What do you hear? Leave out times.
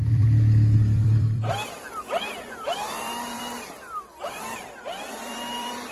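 ATV engine running.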